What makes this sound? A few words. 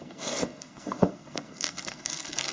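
plastic wrap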